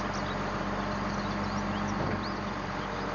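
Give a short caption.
Heavy rollback tow truck running steadily with a constant low hum while its hydraulic tilt bed slides along the chassis.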